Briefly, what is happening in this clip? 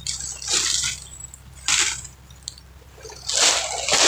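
Irregular footsteps crunching and rustling through dry fallen leaves and straw, with short pauses.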